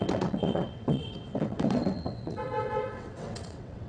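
A cardboard phone box being handled on a table: a run of knocks and rubs in the first two seconds. About three seconds in, a short pitched tone sounds in the background.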